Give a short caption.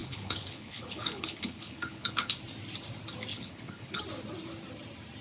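Plastic spatula stirring and tossing chopped greens in a black pot, knocking and scraping against the pot's side and bottom in a run of irregular light clicks.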